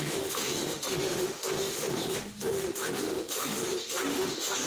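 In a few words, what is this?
hand milking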